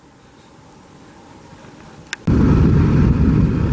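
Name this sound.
microphone noise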